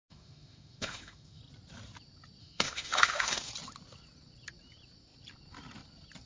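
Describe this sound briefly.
A steady high-pitched insect drone, with scattered knocks and splashes of water in a bamboo boat as fish are picked from a net.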